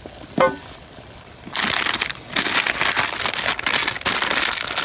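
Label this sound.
plastic packet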